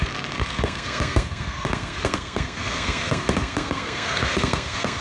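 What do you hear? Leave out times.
Aerial fireworks going off.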